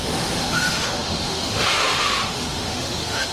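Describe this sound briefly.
Mazak Quick Turn Nexus 200-II MSY CNC turning centre machining a part: steady machine noise.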